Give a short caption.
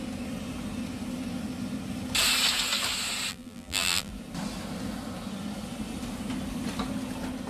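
Hyundai crawler excavator's diesel engine running steadily while digging, a continuous low rumble.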